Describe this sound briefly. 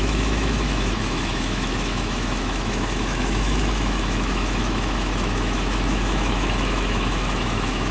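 Truck engine idling steadily.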